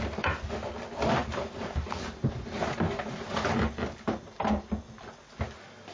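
A rapid, irregular run of knocks, clunks and rustles, as of things being handled and shifted about close to the microphone, stopping abruptly near the end.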